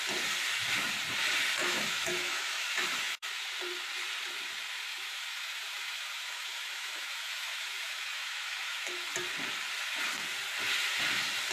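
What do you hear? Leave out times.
Chopped onions, tomatoes, garlic and green chillies sizzling steadily in hot oil in a kadai over a medium gas flame.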